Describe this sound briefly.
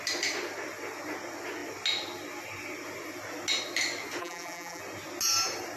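Spoon clinking and tapping against a glass coffee jar and a stainless steel saucepan as instant coffee is spooned into the pan.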